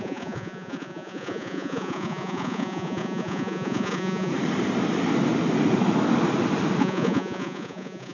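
Shallow surf washing up over wet sand: a rushing hiss of water that swells to its loudest through the middle and falls away quite suddenly about seven and a half seconds in.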